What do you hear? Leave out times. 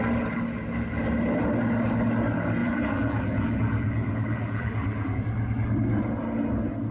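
Military aircraft flying overhead: an F-35A Lightning II jet in formation with three propeller warbirds, heard as a loud, steady engine drone with a low hum.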